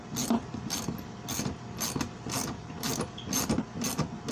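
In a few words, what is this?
ratchet wrench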